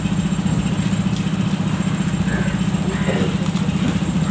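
A steady low mechanical drone with a fast, even flutter, like an engine or motor idling.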